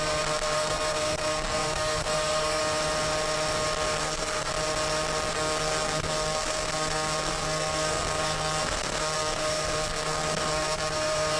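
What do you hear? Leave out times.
Moped engine running loud and steady, holding an almost unchanging pitch throughout.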